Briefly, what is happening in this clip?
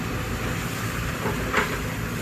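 Heavy diesel machinery running steadily: a Sumitomo 210 excavator and a dump truck tipping its load.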